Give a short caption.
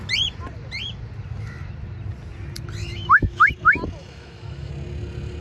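Pet cockatiels calling in short rising chirps.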